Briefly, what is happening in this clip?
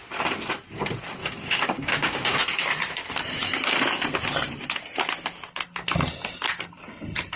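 Shiny crinkly wrapping being handled up close, crinkling and crackling in irregular bursts with a few short pauses.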